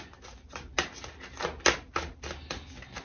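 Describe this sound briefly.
Tarot deck being shuffled by hand.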